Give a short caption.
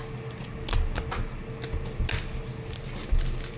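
Hands opening a pack of Panini Prizm basketball cards and flicking through the cards.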